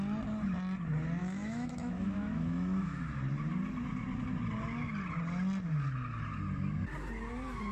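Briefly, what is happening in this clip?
Cars drifting and doing burnouts: tyres squealing in a steady high wail while the engines rev up and down.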